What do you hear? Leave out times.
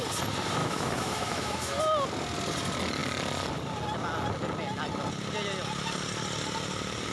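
Truck engines running close by as trucks roll past and pull in.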